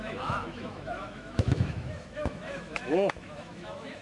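Players' voices calling out across a sand football pitch, broken by a few sharp thumps a little past halfway, then one loud rising-and-falling shout near the end.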